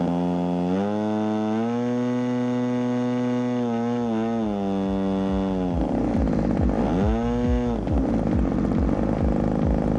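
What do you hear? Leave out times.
DLE-30 30cc single-cylinder two-stroke gasoline engine on an RC plane, turning an 18x10 propeller: a few hand-flips of the prop give short knocks.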